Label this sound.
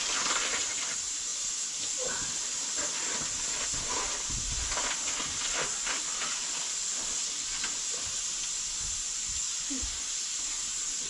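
cooking food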